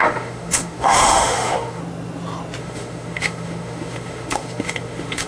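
Close-miked eating sounds: two sharp clicks near the start, then a loud breathy rush lasting under a second, then a run of small soft clicks of a man chewing monkfish liver (ankimo).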